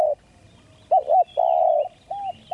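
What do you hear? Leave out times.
Spotted dove cooing.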